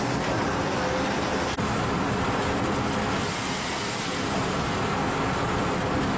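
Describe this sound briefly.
Concrete mixer with pump running steadily.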